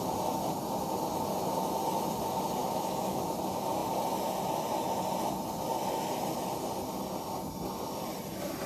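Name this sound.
heat gun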